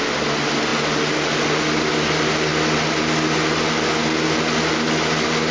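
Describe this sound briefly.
Lasko 3733 20-inch box fan running on its medium setting.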